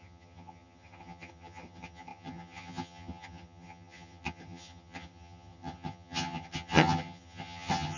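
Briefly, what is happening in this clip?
Irregular small clicks, taps and crinkles of a 1.5-litre plastic soda bottle and thin bamboo sticks being handled and fitted together by hand.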